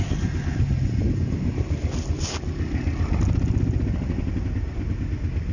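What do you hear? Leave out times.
Quad bike (ATV) engine idling with a steady low rumble.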